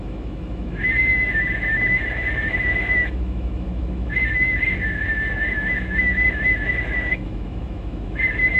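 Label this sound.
whistling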